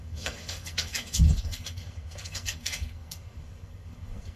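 A dog sniffing and snuffling at the carpet in quick, short, crackly breaths, with a soft low thump about one and a half seconds in.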